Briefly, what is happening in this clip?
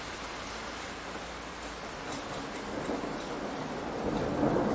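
Steady rain falling.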